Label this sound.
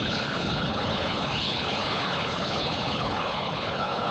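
jet engine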